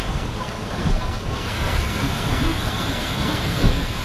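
Wind buffeting the microphone over the steady low hum of an outboard motor and water rushing past the hull as the boat trolls.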